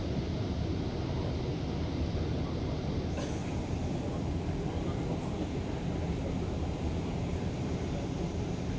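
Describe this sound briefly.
Cabin noise inside a moving city bus.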